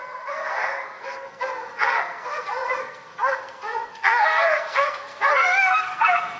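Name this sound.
hound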